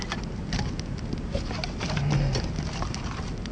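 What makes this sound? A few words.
campfire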